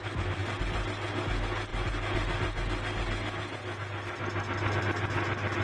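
Lathe running steadily with a low hum, its cutting tool boring out the inside of a front-load washing machine's damper tube.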